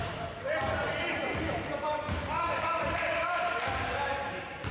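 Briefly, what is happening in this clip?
A basketball bouncing on a hardwood court as players dribble it, with players' voices echoing in a large, nearly empty indoor arena.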